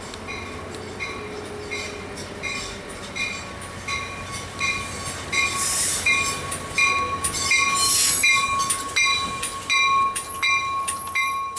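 Commuter train pulling into the station, its wheels clicking over rail joints with rushes of wheel and brake noise from about halfway in. Throughout, a bell dings steadily about twice a second.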